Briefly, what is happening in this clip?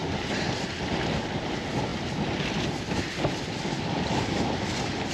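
Wind buffeting the microphone over the wash of the sea.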